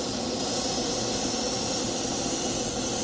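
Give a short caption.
Small gas-turbine engines of large radio-controlled scale model jets running on the ground: a steady rushing jet noise with a high whine that glides up and down.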